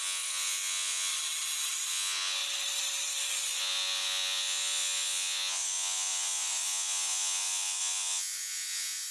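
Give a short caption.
Angle grinder with a thin cut-off disc cutting into the steel jaw of old pincers.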